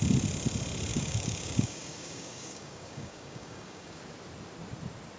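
Outdoor ambience: wind buffeting the microphone, with a high, steady buzz above it. Both cut off abruptly about one and a half seconds in, leaving only faint background hiss.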